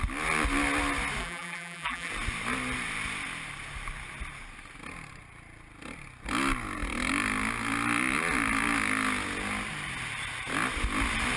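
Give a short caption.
Dirt bike engine revving up and down as it is ridden over a motocross track, heard from a camera mounted on the bike, with wind noise over it. The throttle is rolled off and opened again several times.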